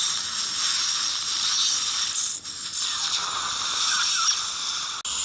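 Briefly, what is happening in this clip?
Dental handpiece running steadily in the mouth with water spray, a continuous high hiss and whine.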